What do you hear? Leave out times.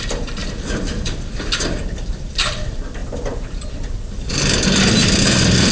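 Scattered clicks, knocks and scrapes of hand repair work on a sectional overhead door's top mechanism, over a steady low rumble.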